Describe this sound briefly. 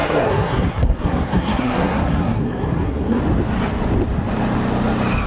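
Road noise from riding through traffic: a loud steady rumble with an engine hum that shifts in pitch and fades in and out several times.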